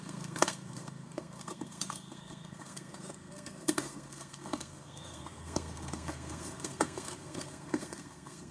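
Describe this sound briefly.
A cardboard parcel sealed with packing tape being torn open by hand: a series of sharp rips of tape and cardboard with crinkling of packaging between them.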